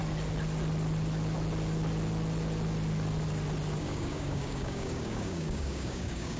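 Speedboat engine running hard at speed, with the hiss of spray and wind on the microphone. About four and a half seconds in, the engine note falls as the boat slows.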